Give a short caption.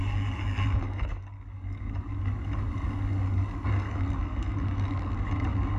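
Wind rushing over the microphone of a camera on a road bike at racing speed.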